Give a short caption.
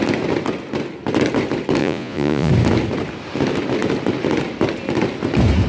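Aerial fireworks.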